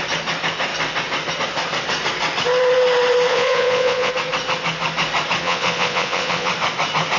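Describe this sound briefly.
Narrow-gauge steam locomotive 12A approaching.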